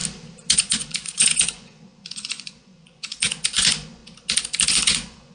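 Computer keyboard typing in several quick bursts of keystrokes with short pauses between them, as a search term is entered.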